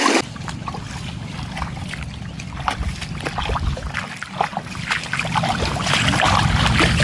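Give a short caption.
Feet wading through shallow, muddy water in a flooded rice paddy.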